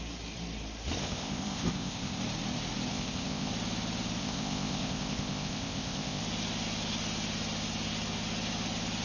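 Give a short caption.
Large circular head saw of a sawmill, engine driven, cutting through a square timber on the carriage.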